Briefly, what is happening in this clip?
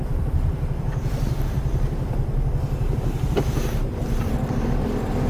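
Mercedes-Benz Antos 1824 lorry's diesel engine idling steadily while the truck waits stationary, heard from inside the cab.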